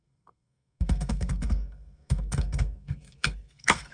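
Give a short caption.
Clear slime being squished, stretched and folded by hand, giving quick runs of clicks and crackles from trapped air.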